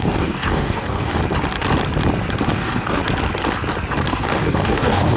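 Mountain bike riding over a rough dirt trail, picked up by a handlebar-mounted camera: tyres on dirt and a dense rattle of small knocks, with wind buffeting the microphone.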